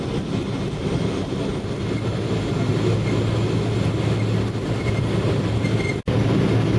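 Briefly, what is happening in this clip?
Airliner cabin noise during the rollout after landing: the steady sound of the jet engines and the aircraft rolling on the runway.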